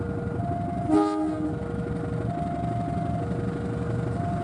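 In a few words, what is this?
level crossing alarm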